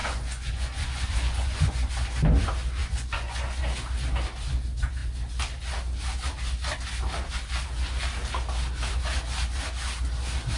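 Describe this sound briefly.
Grooming tools working through a poodle mix's coat.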